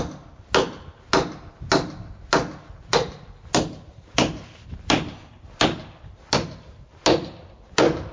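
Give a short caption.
Hammer driving a 60-penny spike by hand into a wooden column.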